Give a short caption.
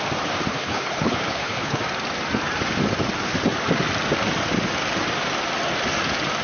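Steady rush of breaking surf, with wind buffeting the microphone in irregular low thumps.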